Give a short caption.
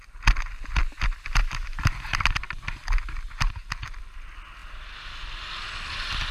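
Wind rumbling on a camera microphone.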